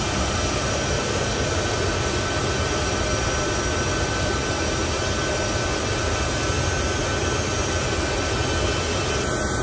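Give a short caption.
Parked military transport aircraft's turbines running: a steady rushing roar with several high, steady whining tones over it.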